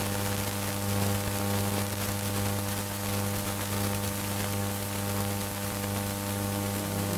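Steady electrical hum with a stack of overtones over a constant background hiss, on the soundtrack of an old film transfer.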